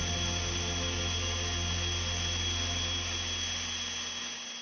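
Electric ducted fan on a bench test rig, running steadily with a high whine over rushing air. It dies away near the end.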